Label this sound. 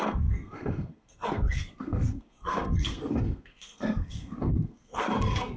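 breathing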